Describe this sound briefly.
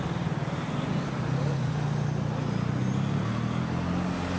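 City street traffic with a vehicle engine running close by.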